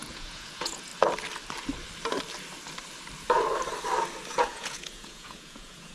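Tortillas frying in leftover fish lard: a steady sizzle with scattered pops and crackles, and a short burst of louder crackling a little under three and a half seconds in.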